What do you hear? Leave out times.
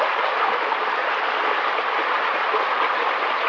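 A small rocky stream running over stones and little cascades, a steady, even rush of water with no change throughout.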